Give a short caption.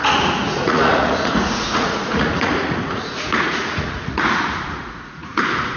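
Table tennis ball clicking sharply off the bats and the table during rallies, with short pauses between points. Indistinct voices of people talking carry on in the background.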